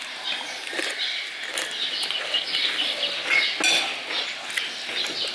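Spoons and ceramic plates clinking as food is handled at a meal, with scattered light clinks and two sharp ones a little after three and a half seconds in, the second the loudest.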